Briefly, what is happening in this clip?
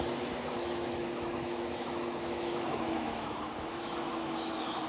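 Swarm of giant honey bees (Apis dorsata) buzzing around their disturbed nest: a steady, even hum with a higher buzz that fades in and out as bees pass near.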